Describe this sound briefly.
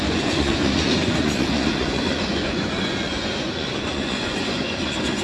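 Freight train cars rolling steadily past at a level crossing: a continuous rumble of steel wheels on the rails with clacking over the rail joints.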